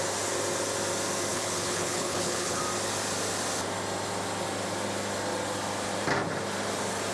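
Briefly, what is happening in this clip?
Wood-Mizer LT70 band sawmill running steadily as its band blade cuts along a walnut log, with a constant hum underneath. The hiss of the cut grows and fades in stretches.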